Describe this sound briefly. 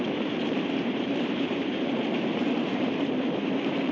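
Jet airliner's engines at takeoff thrust, heard from inside the cabin during the takeoff roll and climb-out.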